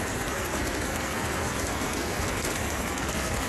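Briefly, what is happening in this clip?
Steady rain falling: an even hiss with scattered sharp drop ticks.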